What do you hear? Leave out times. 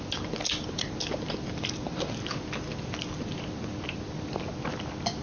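Close-miked chewing of a mouthful of food: soft wet mouth clicks and smacks.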